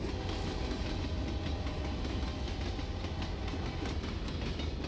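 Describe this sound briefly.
Freight train's covered hopper cars rolling past: a steady rumble with wheels clicking over rail joints.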